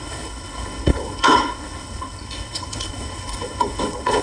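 Clear plastic storage tubes clicking: one sharp click about one and a half seconds in, then a few faint taps near the end as a tube is set into its wall rack.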